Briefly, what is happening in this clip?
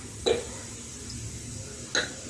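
Cooking oil poured from a plastic bottle into a steel pot on the stove.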